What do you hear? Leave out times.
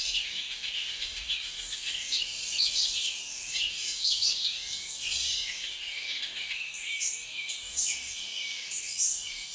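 Birds chirping and calling: many short, overlapping high-pitched calls over a faint, low outdoor background noise.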